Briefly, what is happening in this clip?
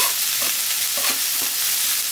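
Diced chicken and onion sizzling in oil in a nonstick frying pan, a steady hiss with scattered light scrapes and taps as they are stirred with a spatula and chopsticks.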